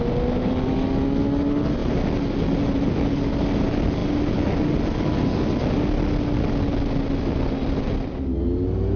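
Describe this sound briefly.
Sport motorcycle engine pulling away and accelerating up through the gears, its pitch climbing in repeated rises.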